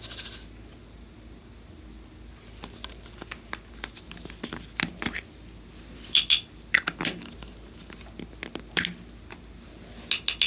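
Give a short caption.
Small hard-plastic novelty containers being handled and opened.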